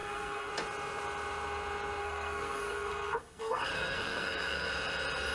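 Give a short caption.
Flatbed scanner of a Brother MFC-9142CDN multifunction printer running a scan.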